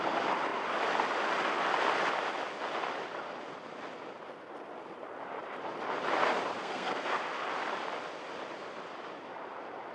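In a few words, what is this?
wind noise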